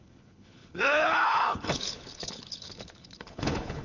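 A person's anguished cry about a second in, loud and brief, rising then falling in pitch, followed near the end by a short burst of noise.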